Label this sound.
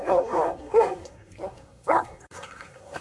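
dog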